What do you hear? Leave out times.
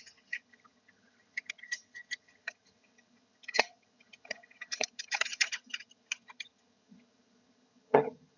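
Scattered small plastic clicks and scrapes as a white plastic hook coupling is fitted to the front of a TrackMaster toy engine.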